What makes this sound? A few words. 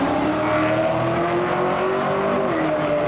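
race car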